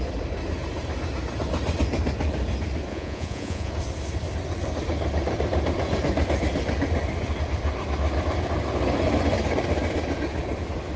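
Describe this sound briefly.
Freight cars of a long mixed freight train rolling past, a steady rumble with the wheels clattering over the rail joints. It swells and eases in loudness as the cars go by.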